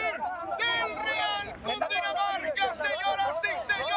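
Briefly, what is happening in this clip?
Football TV commentator's goal call: excited fast shouting with falling cries.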